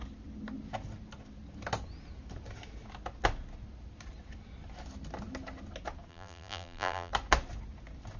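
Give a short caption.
Plastic clips of a Toshiba Satellite C660 laptop's keyboard cover strip clicking loose one by one as a pry tool works along it, a scatter of sharp snaps and taps.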